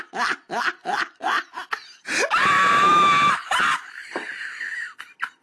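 A person laughing in a quick run of short, even bursts, then breaking into a loud, harsh scream that lasts about a second. After the scream only a few faint clicks are left.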